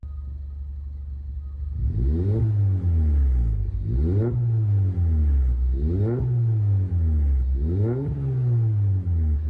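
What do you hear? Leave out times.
Suzuki Swift Sport ZC33S's 1.4-litre turbocharged four-cylinder through a TM-SQUARE R-60 aftermarket exhaust, stationary and warming up: idling.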